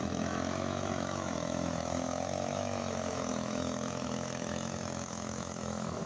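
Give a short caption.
Small-engine racing longtail boat (ketinting) running at speed across the river.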